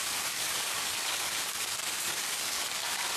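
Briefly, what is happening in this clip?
Steady rain, an even hiss of falling rain with scattered drop patter.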